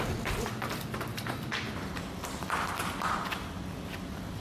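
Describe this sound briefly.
Scattered, irregular footfalls and light taps of people running on a dirt path, just after a loud starting bang whose tail fades in the first moment.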